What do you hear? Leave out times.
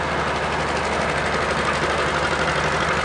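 Old diesel excavator engine running with a fast knocking beat.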